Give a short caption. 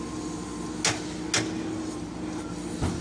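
JCB 3DX backhoe loader's diesel engine running steadily.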